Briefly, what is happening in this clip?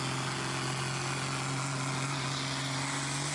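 John Deere farm tractor's diesel engine running flat out under load as it drags a pulling sled, a steady loud drone.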